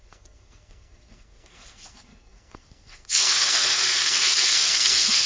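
Chopped onions frying in hot oil in a steel wok: a loud sizzle that starts suddenly about three seconds in. Before it there are only a few faint clicks.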